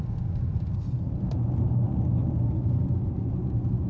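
Steady low rumble inside the cabin of a moving Dodge Magnum SRT8, its 6.1-litre (370 ci) Hemi V8 running under road noise, with one brief click about a second in.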